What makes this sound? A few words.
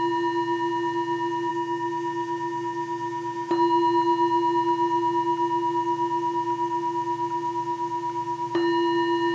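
meditation bell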